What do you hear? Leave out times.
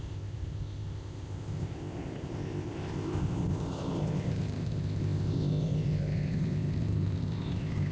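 Old motorcycle engine running under way, its pitch rising and falling with the throttle.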